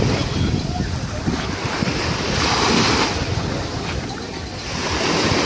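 Small waves breaking and washing up on a sandy beach, the hiss swelling and fading about every three seconds. Wind buffets the microphone underneath.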